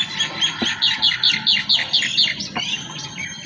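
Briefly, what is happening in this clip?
Outdoor birds chirping.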